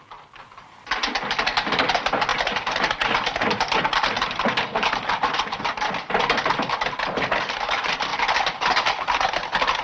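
Hoofbeats of several horses walking over stone paving, a dense, irregular clatter. It starts suddenly about half a second in and cuts off just before the end.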